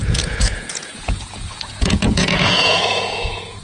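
Sharp knocks and clatter of a baitcasting rod and reel being handled and laid down on a boat's carpeted deck, a few near the start and a cluster about two seconds in, followed by a short scraping hiss.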